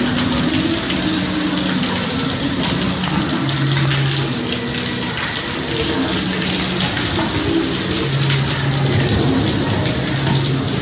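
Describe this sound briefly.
Steady rain falling and splashing on a courtyard, with short low humming tones coming and going beneath it.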